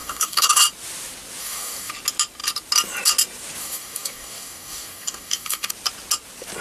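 Light metallic clinks and taps as steel Allen bolts go into the holes of an old Myford ML7 cross-slide and the cross-slide is handled and turned over. The clicks come in small scattered clusters, with the sharpest one near the end.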